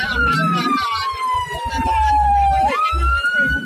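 Ambulance siren wailing: one long tone that slowly falls in pitch for nearly three seconds, then sweeps quickly back up near the end.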